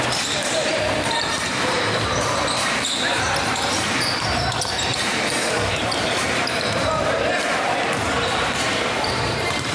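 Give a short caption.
Basketballs bouncing on a hardwood gym floor during a game, with players' voices ringing in the large gymnasium.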